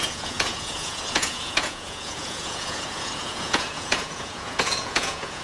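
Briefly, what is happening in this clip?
Narrow-gauge steam train's carriages rolling past, the wheels clicking unevenly over rail joints and points.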